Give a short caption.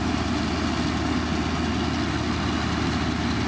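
Heavy diesel construction machinery running steadily.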